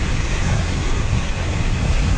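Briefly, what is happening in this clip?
Loud, steady rumble of vehicle traffic and wind on the microphone, with no break or distinct event.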